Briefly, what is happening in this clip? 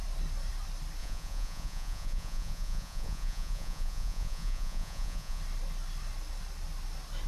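Steady low machinery drone of a ship's workshop, with a few faint metallic clicks as a spanner tightens the nut on the plug fitted to a fuel valve's return line on the test bench.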